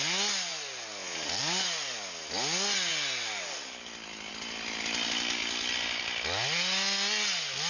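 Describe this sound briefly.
Two-stroke chainsaw revved up and let back down over and over in short blips, running lower between them.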